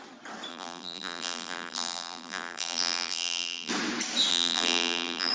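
Table tennis rally: the plastic ball clicking off paddles and the table in quick, irregular strikes, joined by ball hits from a neighbouring table. It gets louder and busier from about three and a half seconds in.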